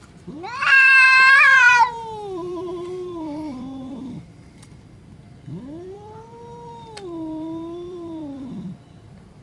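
Angry domestic cat yowling: three drawn-out, wavering yowls. The first is the loudest and highest, the second lower, and the third begins near the end.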